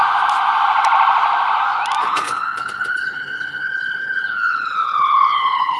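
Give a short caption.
Ambulance siren sounding a fast yelp.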